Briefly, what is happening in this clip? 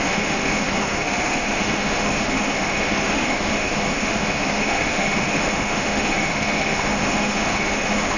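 Tractor-mounted hydraulic post driver hammering a steel crash-barrier post into the ground, a loud, continuous pounding over the running tractor engine.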